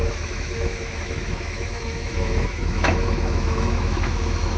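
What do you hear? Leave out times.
Diesel engines of a tractor and a JCB 3DX backhoe loader running steadily while working in deep mud, with a held whine over the rumble.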